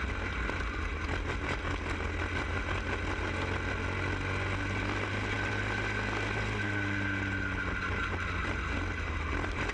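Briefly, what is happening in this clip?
Small go-kart engine running hard at racing speed, heard from onboard the kart with another kart close ahead.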